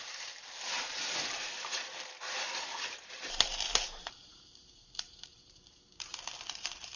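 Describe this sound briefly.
Live webfoot octopus sizzling and crackling on a hot electric grill's wire rack, with sharp clicks of metal tongs against the grate as the octopus are laid down and pressed.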